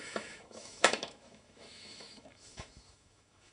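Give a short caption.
Scattered small clicks and knocks from hands fitting and turning a sanding disc on a wood lathe.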